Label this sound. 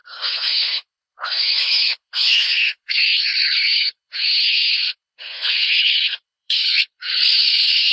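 mongoose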